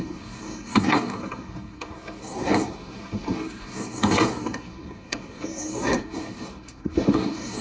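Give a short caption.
A sectioned de Havilland Gipsy Major aero engine being turned over slowly by hand with a socket and extension: its internal parts rub and clack.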